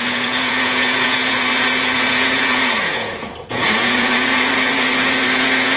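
A Magic Bullet personal blender blending a smoothie in two pulses. The motor runs at a steady pitch for about three seconds, winds down about three seconds in, then starts again and runs steadily as the cup is pressed down once more.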